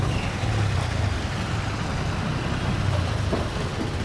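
Motorcycle riding along a highway: a steady, low engine drone under road and wind noise.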